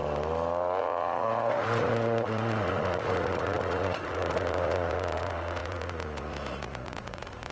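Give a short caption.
Car engine heard at its titanium exhaust tip, idling and blipped up several times.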